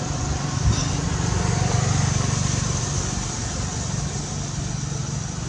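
A motor vehicle engine running steadily in the background, a low hum that swells about one and a half to two and a half seconds in and then eases off.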